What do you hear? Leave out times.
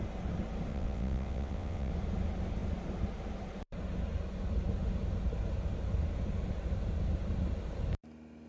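Hyundai Starex's climate-control blower running at high speed, air rushing steadily out of the dashboard vents with the engine idling underneath, as the vent air is switched from cold to hot.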